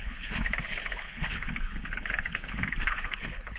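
Seawater splashing and sloshing close against the side of a small wooden boat, with a dense crackle of spray and bubbles over a low rumble.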